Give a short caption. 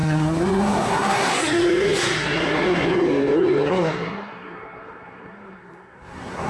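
2020 Jaguar F-Type R's supercharged V8 accelerating hard away through a tunnel.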